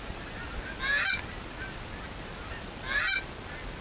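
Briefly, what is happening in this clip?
Geese honking.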